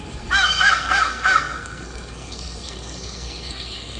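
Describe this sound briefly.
Wild backyard songbirds chirping and twittering on and off throughout.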